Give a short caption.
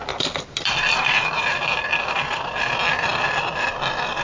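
Gravitrax marble run.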